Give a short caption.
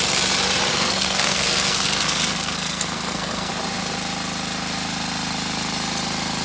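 Small petrol engine on a hydraulic power pack, idling with a rapid even pulsing.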